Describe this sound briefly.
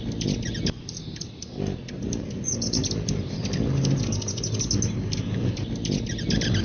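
Hummingbirds chipping and twittering.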